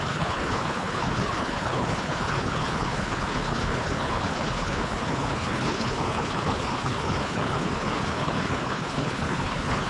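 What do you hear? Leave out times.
Steady rush of a shallow, rocky creek flowing.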